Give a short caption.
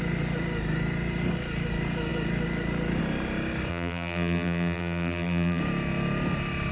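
Honda CRF250L's 250 cc single-cylinder four-stroke engine running under way, the throttle rising and falling.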